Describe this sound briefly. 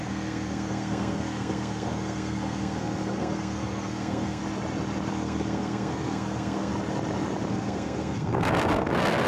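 Engine of a moving road vehicle running steadily with a low hum, with wind rushing over the microphone.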